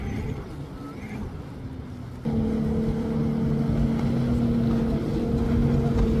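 Jet ski engines running at speed. At first a distant one is heard under wind and water noise; about two seconds in, a sudden cut brings a much louder, closer jet ski with a steady, unchanging engine note.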